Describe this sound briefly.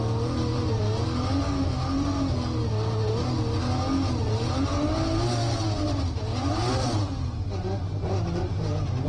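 Toyota 2JZ straight-six engine of a drift-built GT86 revving up and down again and again.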